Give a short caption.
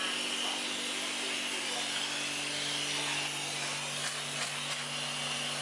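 High-pressure washer pump running with a steady hum while its water jet hisses onto an air conditioner's indoor fan coil.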